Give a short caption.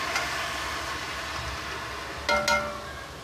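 Boiled spinach sizzling in hot oil in an aluminium kadai, the sizzle slowly dying down.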